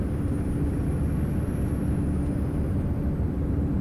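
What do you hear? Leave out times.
MCI D4000 transit coach's Detroit Diesel Series 60 engine running steadily, heard on board while under way, a constant low drone with road rumble.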